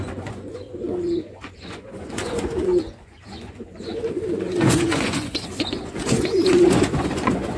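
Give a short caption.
Domestic pigeons of the Ödemiş dolapçı breed cooing in a small loft, several low overlapping coos throughout.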